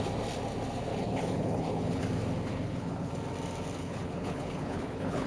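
Mercedes-Benz Citaro G C2 articulated bus idling at a standstill, its engine giving a steady low hum. A short sharp click sounds near the end.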